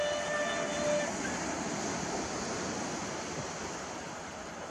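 A steam locomotive's whistle holding one steady note, which cuts off about a second in. The train's running noise then fades into a steady rush of waves breaking on the shore.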